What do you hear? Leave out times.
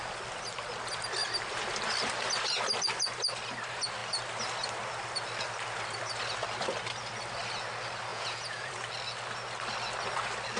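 Bird calls in clusters over a steady background hiss.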